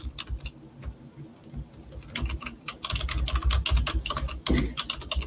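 Typing on a computer keyboard: a few scattered keystrokes, a pause of about a second, then a fast run of keystrokes from a little past two seconds in.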